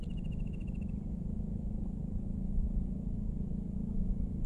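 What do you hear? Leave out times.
Outdoor ambience.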